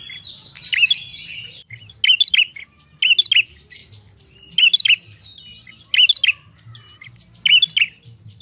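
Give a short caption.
Caged prenjak singing.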